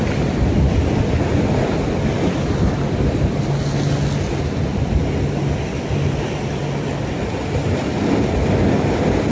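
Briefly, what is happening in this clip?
Sea waves washing against a rocky shore, with wind buffeting the microphone and a steady low hum underneath.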